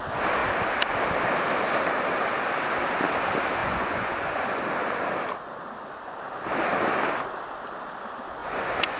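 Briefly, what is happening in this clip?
Baltic Sea surf washing onto the shore, a steady rushing hiss that rises and falls in level a few times.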